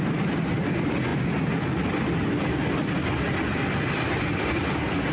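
Metro train running with a loud, steady rumble and faint high whines over it.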